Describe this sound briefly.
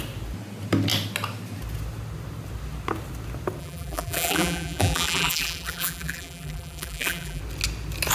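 Glitter slime worked by hand as it is squeezed out of a plastic tube and stretched: irregular sticky clicks and crackles.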